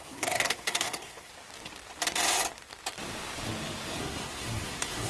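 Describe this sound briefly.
Steady rain falling.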